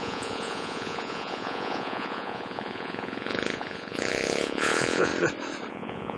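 Royal Enfield motorcycle riding on a gravel track: engine running with tyre noise on loose gravel, and a few louder bursts about halfway through as the bike slows.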